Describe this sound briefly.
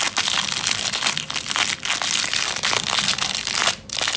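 Thin clear plastic packaging crinkling and tearing as it is handled and pulled apart close to the microphone.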